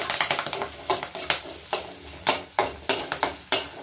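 A steel spoon scrapes and clinks against a stainless steel kadai as sliced onions, curry leaves and dried red chillies are stirred in hot oil. The strokes come in a quick, irregular series of about three a second, over a faint sizzle.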